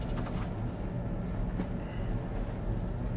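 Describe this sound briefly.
Oslo electric tram running along the track, heard from inside the driver's cab: a steady low motor and running hum.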